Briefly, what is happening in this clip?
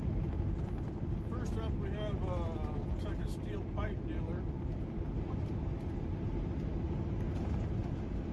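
Steady engine drone and road noise inside a moving semi-truck's cab, with a constant hum over it.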